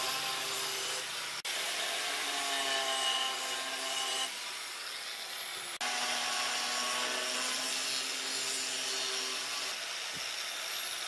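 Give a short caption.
Electric angle grinder cutting and grinding a steel knife blade. The motor whine sags and recovers as the disc bites into the metal, and the sound changes abruptly a few times.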